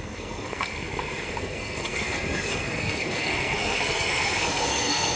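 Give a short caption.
Kansas City Southern diesel freight train approaching and rolling past.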